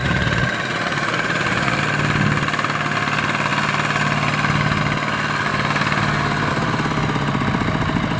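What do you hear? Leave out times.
Single-cylinder diesel engine of a two-wheel walking tractor running steadily under load as it pulls a loaded trailer over soft paddy ground.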